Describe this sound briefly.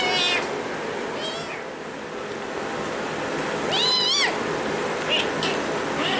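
Cat meowing repeatedly.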